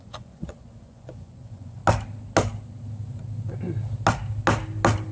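Buck 119 hunting knife chopping low into a standing maple pole, the blade biting into the wood across the grain in sharp knocks: two about one and a half seconds in, then four quicker blows in a row near the end.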